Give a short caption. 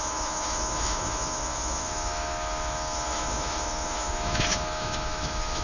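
Small battery-operated handheld airbrush running steadily, its motor buzzing under a hiss of air as it blows wet acrylic paint across the canvas.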